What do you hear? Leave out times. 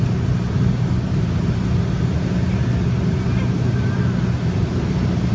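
Light aircraft's engine and propeller drone, heard from inside the cabin: a loud, steady drone with a low hum that doesn't change.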